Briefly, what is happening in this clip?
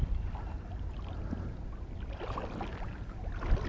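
Shallow creek water sloshing and lapping close to the microphone, the sound of wading.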